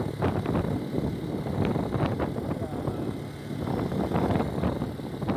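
Motorcycle in motion: wind buffeting the microphone, rising and falling in level, over the low, steady running of the bike's engine.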